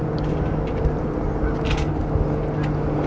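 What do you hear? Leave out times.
Foil-faced fireproof adhesive sheet crinkling and clicking as it is handled and pressed onto a wooden cover, in short scattered snaps. Under it runs a steady low hum.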